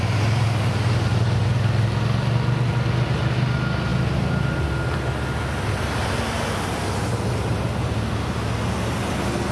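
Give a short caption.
Amtrak Pacific Surfliner passenger train passing behind a diesel locomotive.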